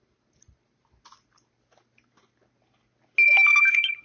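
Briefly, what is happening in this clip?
A person eating chocolate chip cookies close to the microphone: faint crumbly clicks as a cookie is handled and nibbled.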